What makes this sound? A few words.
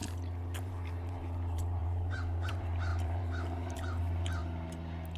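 crow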